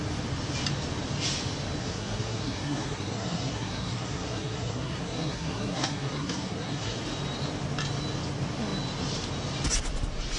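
Steady mechanical drone of a running machine: a low hum with a faint high whine over it and a few light clicks, swelling into a louder rumble briefly near the end.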